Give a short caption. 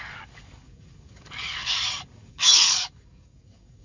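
Harsh bird calls: five short squawks at uneven gaps.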